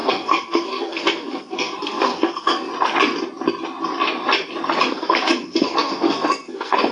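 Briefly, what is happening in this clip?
Close-miked biting and chewing of sauce-glazed Korean fried chicken, with a continual run of wet smacks and clicks from the mouth.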